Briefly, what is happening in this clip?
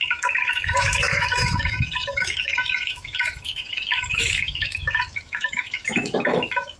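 Hot frying oil in a camp oven crackling and sizzling, a dense patter of fine ticks, with a few dull knocks.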